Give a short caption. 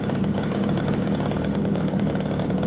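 Small internal-combustion engines of a hybrid-propulsion drone running steadily on a bench-test stand.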